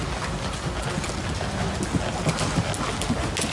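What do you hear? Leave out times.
A horse's hoofbeats on soft dirt arena footing, muffled and irregular, growing louder as the horse comes closer.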